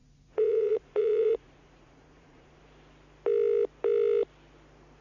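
British telephone ringing tone heard down the line as an outgoing call rings out: twice, a pair of short buzzes (the UK double-ring 'brr-brr'), about three seconds apart. A steady hiss and hum from an old cassette recording lies underneath.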